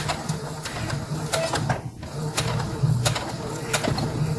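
Electric sewing machine stitching in short stop-and-start runs: its motor hum comes and goes, with light clicks throughout.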